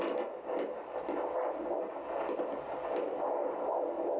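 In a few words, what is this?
fetal Doppler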